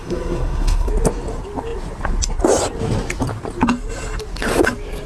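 Close-miked slurping and chewing of vermicelli noodles in sesame sauce, with two loud wet slurps about two and a half and four and a half seconds in and small wet mouth clicks between them.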